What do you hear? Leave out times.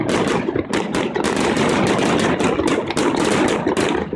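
Fireworks display: a dense, rapid barrage of bangs and crackles run together with no break.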